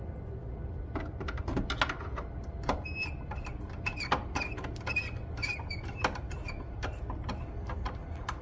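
Screwdriver working the top line-side lug screw of a three-phase disconnect while a wire is seated in the terminal: small, irregular metal clicks and scrapes, some with a faint high ring, over a low steady hum.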